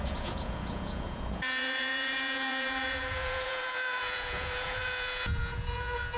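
A Dremel rotary tool starts suddenly about one and a half seconds in and runs with a steady high whine as it grinds into the bottom edge of a sailboat's rudder, opening it so trapped water can drain out. Its tone shifts abruptly a few seconds later. Before it starts there is only a low rumble.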